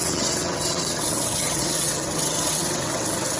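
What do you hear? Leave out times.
Drill press running with a stack of glued plywood discs spinning in its chuck, sandpaper on a block held against them to sand the wooden cable drum: a steady motor hum under a rough, even rubbing hiss.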